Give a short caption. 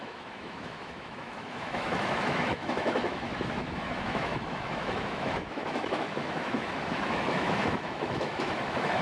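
Indian Railways express train running at about 125 km/h, heard from inside a passenger coach: a loud, steady running noise of wheels on rail with quick clickety-clack over the joints.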